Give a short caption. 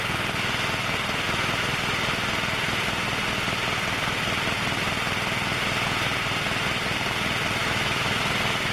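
Loud, steady cabin noise of a HeliJet passenger helicopter in cruise: turbine whine and rotor drone together, with a thin high tone held steady throughout.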